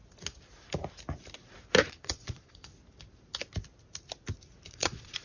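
Paper cardstock strips being handled on a tabletop: quiet, irregular light taps and rustles, a couple of dozen in all.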